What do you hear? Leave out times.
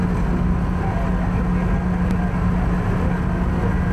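Engine running at a steady speed, giving a constant low drone.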